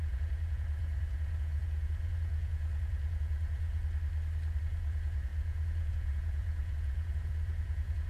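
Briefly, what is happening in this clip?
Cessna 172's piston engine and propeller idling on the ground, a steady low drone with a fast even pulse, heard inside the cabin.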